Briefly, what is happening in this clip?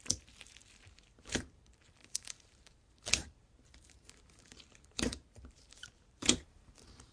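Fingers poking, pressing and stretching a jelly slime mixed with bingsu beads.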